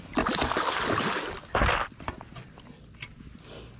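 A hooked redfish thrashing and splashing at the water's surface as it is brought to hand, in one longer burst of splashing about half a second in and a second short, sharp splash about two seconds in. Small water sounds follow.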